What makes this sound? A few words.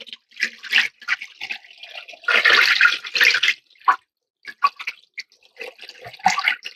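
water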